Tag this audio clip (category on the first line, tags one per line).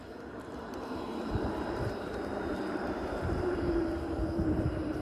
Soundscapes > Urban
vehicle
tram
tampere